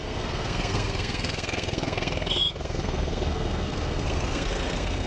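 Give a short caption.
Road traffic noise heard from a bicycle riding in traffic: a steady low rumble of passing vehicles.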